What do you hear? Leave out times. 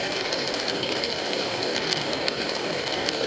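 Buell 1125R's V-twin engine running steadily at cruising speed, mixed with a continuous rush of wind and road noise over the microphone.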